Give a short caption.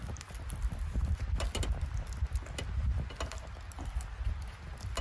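Scattered sharp crackles and pops from a campfire cooking setup, with a pan of olive-oil ajillo simmering on a grill over burning embers, over a low steady rumble.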